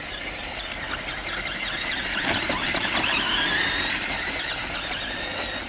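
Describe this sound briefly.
The electric drive motor and gearbox of a New Bright radio-controlled Hummer H2 toy truck whining as it is driven, the pitch rising and falling as it speeds up and slows down.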